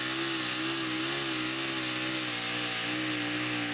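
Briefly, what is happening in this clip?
Super stock two-wheel-drive pulling truck engine held at high revs under load as it drags the sled, its pitch wavering.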